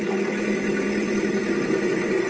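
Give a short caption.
A machine running steadily.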